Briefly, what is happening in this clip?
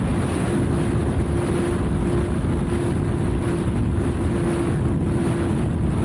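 Wind buffeting the plane-mounted camera's microphone over the steady whine of a twin-motor electric RC plane's propellers.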